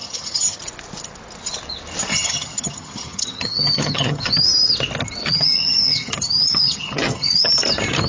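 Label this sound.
hawk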